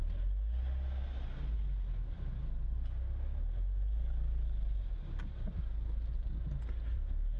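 Car engine and driving rumble heard from inside the cabin as the car moves off slowly and turns, a heavy steady low rumble with a couple of sharp clicks.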